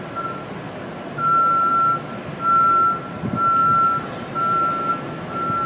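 Backup warning alarm on construction equipment beeping over and over: a single high tone, just under one beep a second, over a low city rumble. It is heard from a few hundred feet away.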